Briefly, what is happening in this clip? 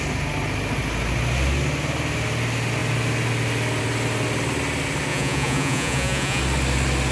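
A crane's engine running steadily, its low hum shifting in pitch a few times as the suspended Ganesh idol is lifted and lowered.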